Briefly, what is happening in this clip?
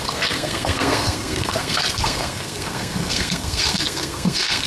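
Light, irregular splashes and drips of a paddle working an inflatable dinghy through the water.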